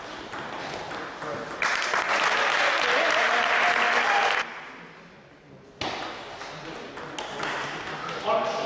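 Table tennis ball being struck back and forth by bats and bouncing on the table, sharp light clicks, then a loud burst of shouting for about three seconds once the point is won. A new rally of ball hits follows, with another short shout near the end.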